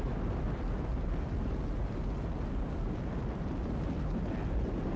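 Space Shuttle lift-off: the loud, steady roar of its main engines and solid rocket boosters, heaviest in the bass.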